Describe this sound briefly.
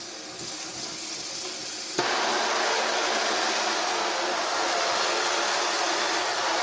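Handheld kitchen-sink sprayer blasting water onto a screen-printing screen, washing the unexposed emulsion out of the mesh to open up the burned image.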